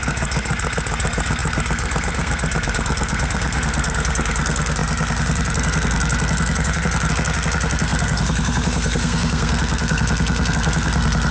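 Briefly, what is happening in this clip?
Suzuki Marauder V-twin motorcycle engine idling steadily, with one of its two carburettors still out of adjustment.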